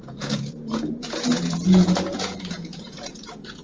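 Light, irregular rustling and small ticks from packaging being handled, with a few louder crinkles in the first half.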